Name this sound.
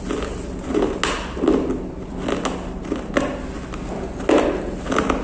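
clay cup crunching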